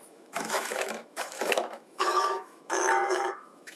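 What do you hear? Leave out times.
Foil-wrapped food, packaging and a plate being handled and set down: about five short bursts of crinkling and rustling.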